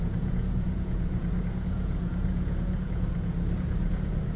Zhongxing Rd., Fangliao Township - Late night street
Night outside the convenience store, Late night street, Traffic sound, Truck unloading, Truck unloading
Pingtung County, Taiwan, March 2018